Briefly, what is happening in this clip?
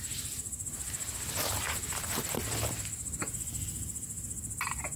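Crickets trilling steadily in the night, faint and high-pitched, with a few soft crackles and pops from a small wood fire burning in a folding twig stove.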